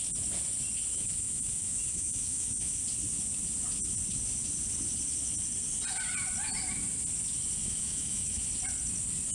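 Steady low wind rumble on the microphone under a constant high hiss, with a single bird call about six seconds in. A sharp click sounds right at the start.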